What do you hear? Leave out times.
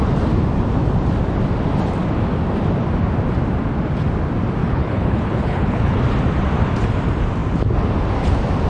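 Surf breaking and washing on a sandy beach, with wind rumbling on the microphone.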